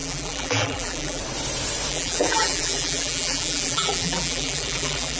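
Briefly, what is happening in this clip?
Slotted wooden spatula stirring and scraping an onion-tomato masala frying in oil in a non-stick pan, with a few sharp knocks against the pan.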